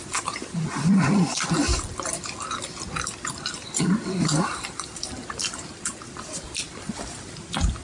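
A person biting and chewing a mouthful of pizza, with wet mouth clicks and smacks scattered through the chewing.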